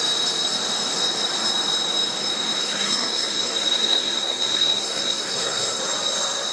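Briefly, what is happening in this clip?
Kawasaki T-4 jet trainers' twin turbofan engines at taxi power, a steady high-pitched whine in several tones over a rushing noise.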